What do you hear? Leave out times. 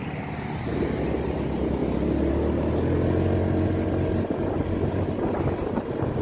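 Motor scooter on the move in city traffic: wind buffeting the microphone over engine and road noise.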